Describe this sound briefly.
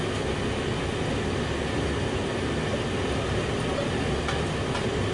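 Steady low droning noise, even throughout, like a running fan or appliance.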